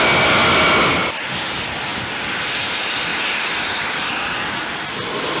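Turbofan engines of a Lockheed C-5 Galaxy running loudly, a rushing roar with a steady whine, as the aircraft rolls down the runway. About a second in it cuts off abruptly to a quieter, steady rushing hiss.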